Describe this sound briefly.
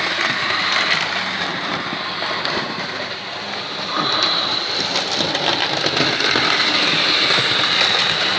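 Hornby OO-gauge Thomas the Tank Engine model locomotives running on the layout's track: a steady electric motor whine that swells and fades as they pass, with a few sharp clicks of wheels over rail joints.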